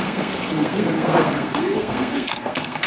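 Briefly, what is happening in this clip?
Handling noise from a camera being picked up and moved, with several sharp knocks and rustles, under the indistinct voices of people talking in a room.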